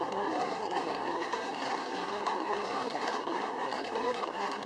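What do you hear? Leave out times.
Steady rushing noise of a passenger train running at speed, heard from just outside the coach: wheels rolling on the rails and air rushing past.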